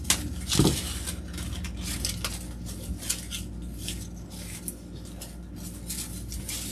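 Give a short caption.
Rustling and crinkling of artificial flower stems and foliage being handled and tucked into a wreath, with a few sharp clicks and knocks.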